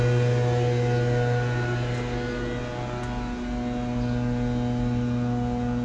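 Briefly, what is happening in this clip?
Small petrol engine of a yard tool running loudly at a steady high speed.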